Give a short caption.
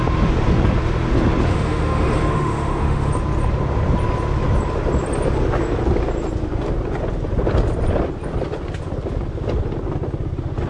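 Scooter ridden over rough off-road ground, its motor running continuously while the frame clatters and knocks over the bumps.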